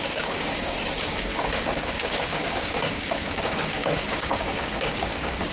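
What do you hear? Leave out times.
Celery and dried scallops sizzling in hot oil in a wok as they are stir-fried, a steady hiss throughout.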